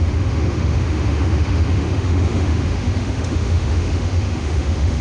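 City bus's engine running with a steady low rumble, heard from inside the bus.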